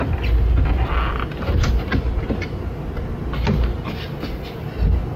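A car's trunk side lining being handled and pushed back into place: low rustling and rubbing, with a few short knocks or clicks about one and a half, three and a half and four and a half seconds in.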